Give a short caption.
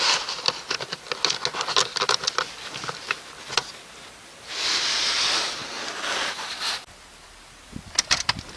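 Fingers handling a plastic wiring connector and its wires under a car seat, close to the microphone: a run of sharp clicks and scratches.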